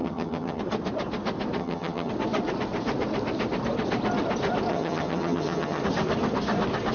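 Narrow-gauge steam locomotive running with a coach, a rapid even beat of about five strokes a second, growing steadily louder as it approaches.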